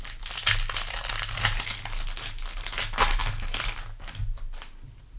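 Foil wrapper of a Magic: The Gathering play booster pack being torn open and crinkled, a dense crackling for about four and a half seconds. Near the end the cards are slid out and handled, much quieter.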